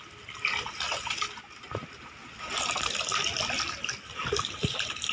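Bare roots of a bundle of citrus seedlings being swished in watery mud slurry in a wheelbarrow, with irregular wet sloshing and dripping. The roots are being mud-coated so they survive shipping.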